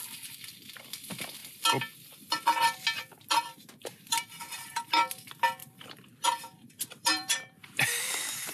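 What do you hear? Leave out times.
Potatoes, onion, bacon and sausages sizzling in a hot metal frying pan, with a fork or spoon scraping and clinking against the pan.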